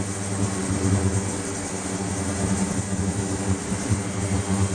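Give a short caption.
Ultrasonic tank with a 28 kHz transducer and its degassing and microbubble liquid-circulation pump running: a steady, loud mechanical hum with a thin high whine above it.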